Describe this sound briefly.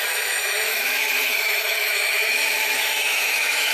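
Radio-controlled scale Cat 966 wheel loader's electric motors and gearing whirring steadily as it grades dirt. A low tone rises and falls several times as the machine drives back and forth and works its bucket.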